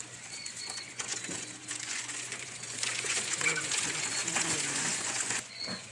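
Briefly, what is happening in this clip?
Caged quail calling with short, high chirps over and over.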